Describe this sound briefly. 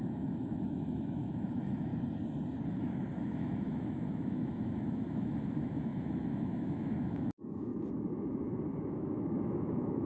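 Propane melting furnace's burner running steadily, a loud even rush of gas flame while it heats a crucible of scrap copper wire to melting.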